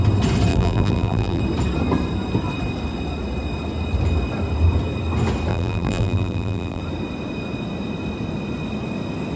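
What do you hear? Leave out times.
Montpellier line 1 Alstom Citadis tram rolling slowly past, with a steady low rumble of wheels on rail and thin high squeal tones from the wheels.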